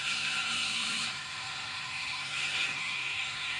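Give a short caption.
SLITE mini linear electric sander pen running steadily at high speed, with several louder, rougher spells as its coarse-grit pad is pressed against plastic model-kit nubs and sands through them.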